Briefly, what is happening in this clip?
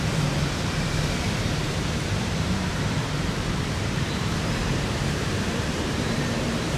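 Steady, even hiss with a low hum beneath it: constant background room noise. The brush on the paper is not distinctly heard over it.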